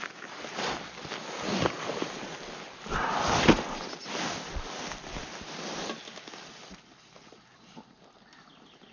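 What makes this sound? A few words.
rustling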